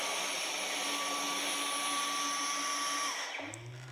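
Dyson V11 cordless stick vacuum running with a steady whine as it is pushed over the floor. A little over three seconds in it is switched off and the motor winds down, leaving a fainter low hum.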